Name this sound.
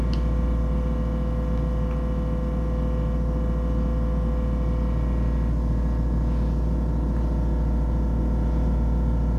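hum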